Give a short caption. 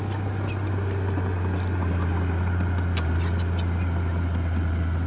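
Komatsu crawler bulldozer's diesel engine running steadily under load as the blade pushes dirt and rock.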